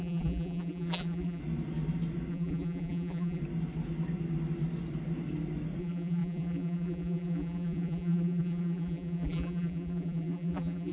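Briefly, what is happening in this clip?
A steady low hum with a few sharp clicks now and then.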